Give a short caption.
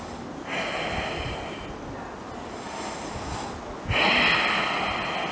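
A woman's quiet breathing.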